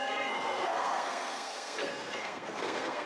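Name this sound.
subway train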